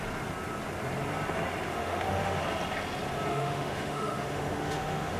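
A stuck car's engine running, its pitch rising and falling a little, as the car sits stuck in deep snow and is pushed.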